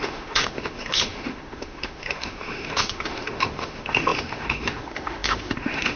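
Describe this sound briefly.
A person chewing a mouthful of Big Mac burger: a steady run of small wet mouth smacks and clicks.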